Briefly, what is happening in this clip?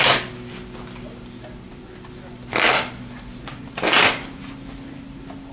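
A tarot deck being shuffled by hand.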